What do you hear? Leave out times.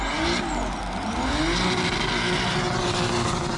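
A drift car's engine revving hard through a slide, with a broad hiss of spinning, sliding tyres. The engine note dips and climbs.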